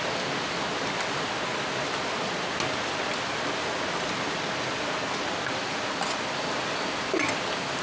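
Light clinks of a ladle against a metal cooking pot and bowl as soup is served, then a louder metal clank near the end as the pot's metal lid is set on. A steady rushing noise lies underneath.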